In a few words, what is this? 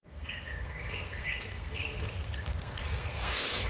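songbird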